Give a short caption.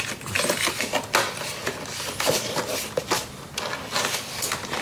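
Cardboard phone box being opened by hand: the printed card sleeve scraping and rustling as it slides off the inner tray, with scattered light taps and clicks.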